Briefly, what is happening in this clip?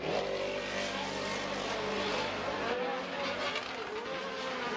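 A pack of short-course off-road race trucks racing, their engines revving up and down in pitch as they accelerate, jump and back off.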